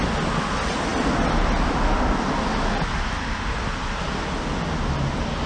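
Steady outdoor background noise: a low rumble of distant traffic with wind on the microphone.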